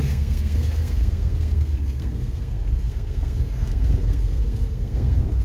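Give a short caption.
Car engine and tyre rumble heard inside the cabin while driving up a rough, wet dirt road, rising and falling with the road.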